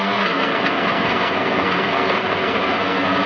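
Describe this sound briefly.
Countertop blender motor running steadily at speed, blending a thick kiwi smoothie in its jar.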